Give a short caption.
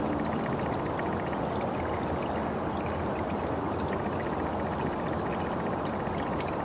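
Small forest brook running steadily, an even rush of flowing water.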